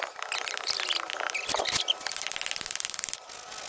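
A wooden stick tamping and levelling damp cement-sand mix in a wooden block mould: scattered taps and scrapes, then a fast, loud run of strokes from about two seconds in that lasts about a second and stops abruptly.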